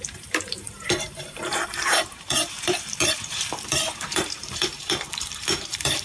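Metal spoon stirring chopped onion and garlic in a stainless steel pan, clinking against the pan about two to three times a second over a faint sizzle of frying.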